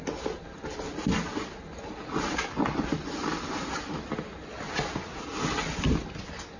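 A cardboard box being slapped and brushed by a baby's hands and a cat, with soft scraping and rustling on the cardboard and two sharp knocks, a louder one about a second in and another near the end.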